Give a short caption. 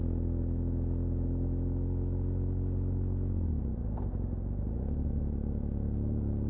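BMW R1200GS LC Adventure's boxer-twin engine running as the motorcycle rides downhill, its pitch drifting slowly.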